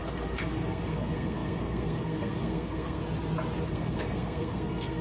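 Steady hum of equipment-room cooling and air handling, with a few light clicks as a hand works the fan tray's power plug loose.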